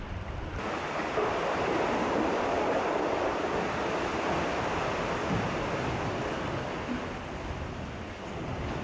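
Ocean swell washing into a sea cave at the waterline: a steady rushing wash that comes in abruptly about half a second in, is loudest over the next few seconds, then eases off.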